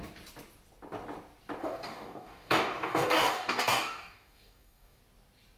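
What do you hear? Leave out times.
Irregular clattering and rattling of hard objects, like dishes or a bowl, in several bursts.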